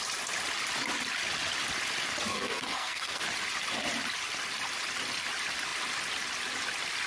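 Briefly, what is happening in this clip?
Creek water running with a steady trickling rush.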